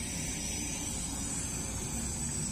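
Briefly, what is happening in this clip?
Toy quadcopter drone in flight, its small motors and propellers buzzing steadily with a high whine.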